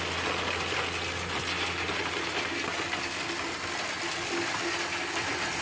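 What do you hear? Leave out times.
16 by 12 hammer mill with a quarter-inch slotted screen grinding dry oyster shells: a steady low hum from the running mill under a dense, continuous clatter of shell being crushed.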